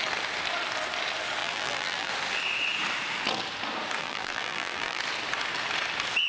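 Hockey skate blades scraping and carving on rink ice, a steady hiss, with a sharp knock a little before halfway through, typical of stick on puck, and a couple of brief high squeaks.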